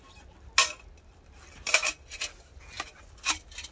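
Thin stainless steel chimney pipe sections clinking and scraping against each other as they are fitted together: a handful of short, sharp metal knocks over low rubbing.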